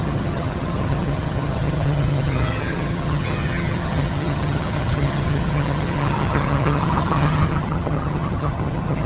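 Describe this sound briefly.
Town street traffic: car engines running and passing, over a steady roadway noise.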